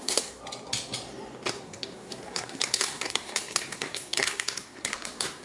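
Plastic LEGO Minifigures blind-bag packet crinkling and crackling in irregular rapid bursts as it is cut with a utility knife and pulled open by hand.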